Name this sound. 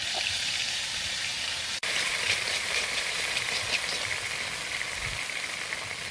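frying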